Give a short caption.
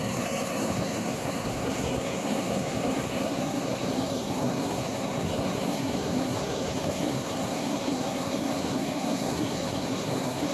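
Gerb fountain firework burning with a steady rushing hiss as it sprays sparks.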